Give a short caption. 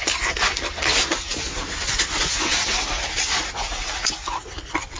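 Close-miked wet chewing and lip-smacking of a person eating fatty braised pork, a dense run of short clicks and squelches.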